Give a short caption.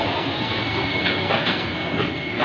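Printing press running in a print shop: a steady mechanical rumble with a faint high whine and irregular clacks from the machine's moving parts.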